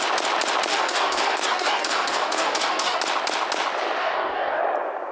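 Ruger Mini-14 semi-automatic rifle fired as fast as the trigger can be pulled, emptying a 20-round magazine: a rapid, even string of shots at about four or five a second that stops about three and a half seconds in. The echo of the shots fades away over the following two seconds.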